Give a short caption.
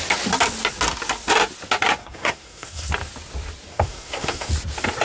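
Irregular clatter and rustling of dishes, utensils and a cloth being handled while clearing up a small caravan kitchen, with many sharp knocks and scrapes.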